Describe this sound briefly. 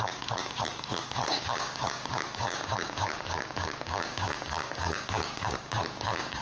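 A spoon stirring thick icing in a bowl: scraping and knocking against the bowl.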